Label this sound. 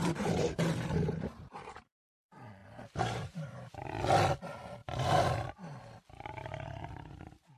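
jaguar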